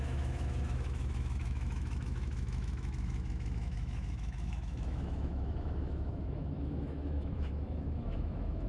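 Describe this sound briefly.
Low, steady car-engine rumble as a classic sedan drives slowly past; the rumble carries on after a cut to another part of the lot.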